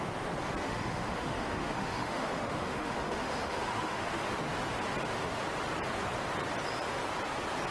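Steady rushing of a fast-flowing river running over shallow rapids, with a few faint high chirps now and then.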